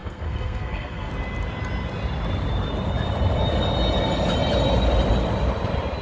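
Renault Trucks D Wide Z.E. battery-electric garbage truck driving past, with no diesel engine sound: tyre noise and rumble growing louder as it passes about three and a half to five and a half seconds in, with a faint high electric drive whine rising slightly in pitch. A few knocks near the end.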